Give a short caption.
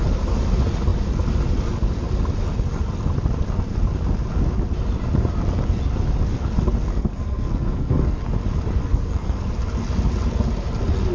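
Steady wind rush on a handlebar-mounted action camera of a track bike riding at race speed in a bunch on a wooden velodrome.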